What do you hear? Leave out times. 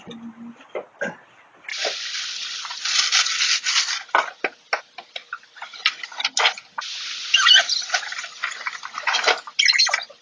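Someone rummaging through boxes and bags in a loft: rustling and scraping with many small knocks and clicks, in short spells.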